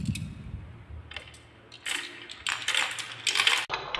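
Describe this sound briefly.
Glass marbles rolling down wooden marble-run tracks and a wooden spiral, clicking and rattling against the wood and each other.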